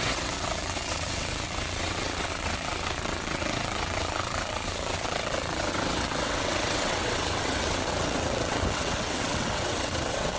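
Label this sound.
helicopter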